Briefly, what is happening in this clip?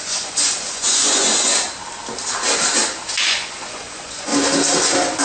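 Pencil sketching on drawing paper: a series of short, scratchy strokes, some in quick runs.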